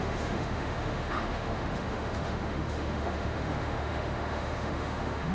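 Busy city-square ambience: passers-by talking over a steady low rumble.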